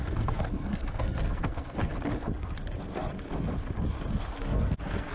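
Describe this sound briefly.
Mountain bike riding down a dry dirt singletrack: tyres crunching on dirt and gravel, and the bike rattling with many irregular knocks over rocks and bumps. Steady wind rush on the microphone runs under it.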